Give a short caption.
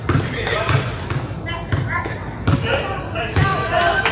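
Basketball bouncing on a gym's hard floor: a handful of irregular low thumps, echoing in the large hall, with players' and spectators' voices calling out around it.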